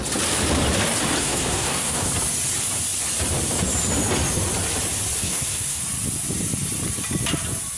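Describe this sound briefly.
Rockfall: boulders and rock debris tumbling and crashing down a rocky slope, a dense rumbling clatter with a loud steady hiss.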